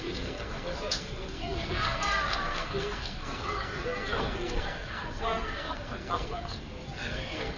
Ln., Sec., Keelung Rd., Da’an Dist. - In the university
In the university
22 February 2016, ~11:00